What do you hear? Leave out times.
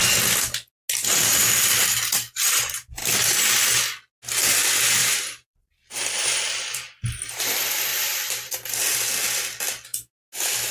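Small plastic LEGO Technic pieces clattering and rattling onto a wooden tabletop as bags of parts are tipped out and spread by hand, with the plastic bags crinkling.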